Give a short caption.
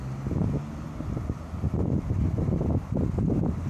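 Polaris Slingshot's four-cylinder engine driving past.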